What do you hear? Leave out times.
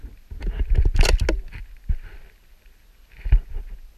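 Knocks, clatter and rubbing as a bolt-action rifle in a Masterpiece Arms BA chassis is moved and set onto a wooden PRS barricade.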